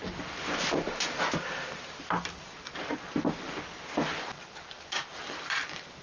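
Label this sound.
knocks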